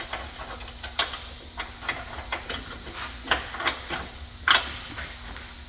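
Scattered clicks and knocks of hand work on the underside of a car, at irregular times, the loudest about four seconds in, over a steady low hum.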